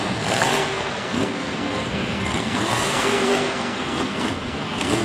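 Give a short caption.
Monster truck's supercharged V8 engine running loud, revving up and down repeatedly as the truck accelerates and turns on a dirt arena floor, echoing in a stadium.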